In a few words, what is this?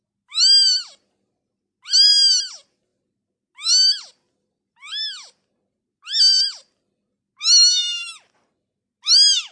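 kitten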